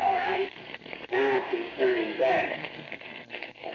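Only speech: a man preaching, on an old recording with a steady background hiss.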